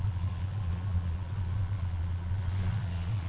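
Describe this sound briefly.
Jeep CJ's engine running steadily at low revs as the off-roader creeps through deep mud, a constant low drone with no revving.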